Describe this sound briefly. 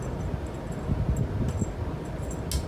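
Feather wand cat toy being swung and dragged about on a carpet: faint, scattered jingling and light ticks.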